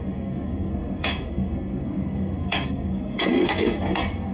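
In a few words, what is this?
metronome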